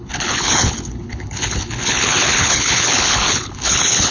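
Rustling and crinkling, like paper being handled, coming in several uneven swells.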